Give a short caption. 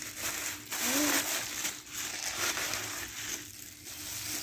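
Plastic mailer bag and bubble wrap crinkling and rustling in uneven bursts as they are pulled open by hand.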